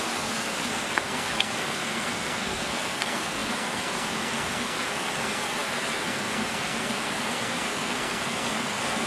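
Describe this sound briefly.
Rain pouring steadily onto a street, a dense even hiss, with a few sharp ticks of drops striking something nearby.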